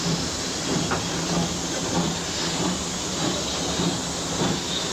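Locomotive running: a steady rumble with a regular low beat about twice a second under a constant hiss.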